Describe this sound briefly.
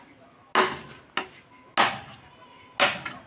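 Machete chopping into a green bamboo stalk.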